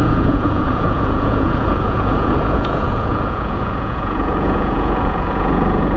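Motorcycle riding at a steady cruise on a gravel road: the engine runs evenly under a constant rush of road and wind noise.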